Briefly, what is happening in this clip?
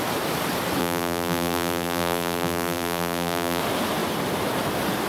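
Silty glacial meltwater river rushing fast over a gravel bed, a steady, even rush of water.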